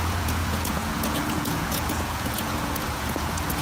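A toddler's small rubber rain boots stepping on wet pavement: light, irregular taps and slaps, several a second, over a faint patter of rain.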